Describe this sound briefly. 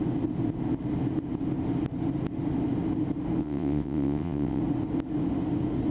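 Steady cabin noise inside an airliner in flight: engine and airflow noise heard through the cabin as a loud, even hum that does not change.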